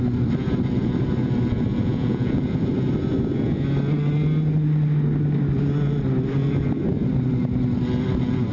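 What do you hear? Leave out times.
Club 100 racing kart's engine heard onboard at racing speed.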